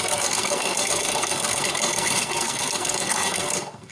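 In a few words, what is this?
sewing machine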